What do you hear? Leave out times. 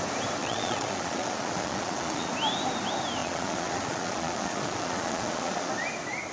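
Steady rush of flowing river water.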